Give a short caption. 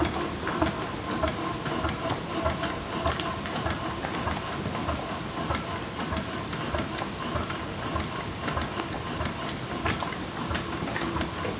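A 4-inch scale Burrell double-crank compound road locomotive running, its motion and valve gear clicking and clattering in a fast, steady rhythm over a steady hum.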